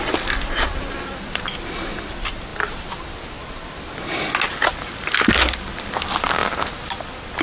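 Stihl 028 AVS chainsaw body being turned over by hand and set down on a stone slab: scattered light clicks and rattles from the plastic housing, with a couple of louder knocks about four and five seconds in.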